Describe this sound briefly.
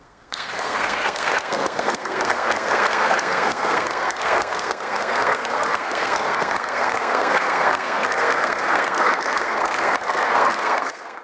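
The last note of a flute and harp piece dies away.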